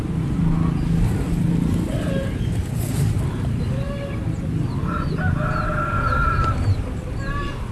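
Domestic fowl calling at intervals, with a longer drawn-out call about five and a half seconds in. Faint small-bird chirps and a low rumble run underneath.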